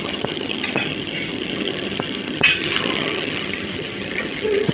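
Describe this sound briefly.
Spatula clinking and scraping against a wok while coconut milk is poured into chicken curry and stirred in, with a handful of sharp clicks over a soft liquid stirring sound.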